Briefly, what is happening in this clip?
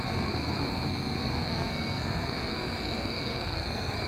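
Night chorus of crickets trilling steadily in two high, unbroken pitches, with faint regular chirps above them.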